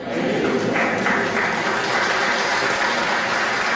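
Audience applauding in a large hall, building up over the first second and then clapping steadily.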